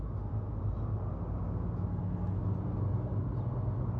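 Steady low drone of a car driving, heard from inside the cabin: engine and road noise.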